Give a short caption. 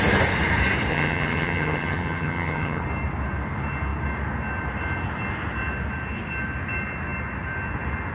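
Coaster commuter train rushing past close by.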